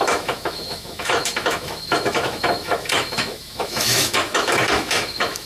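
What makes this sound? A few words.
hand tools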